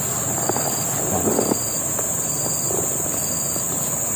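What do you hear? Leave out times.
Steady high drone of forest insects.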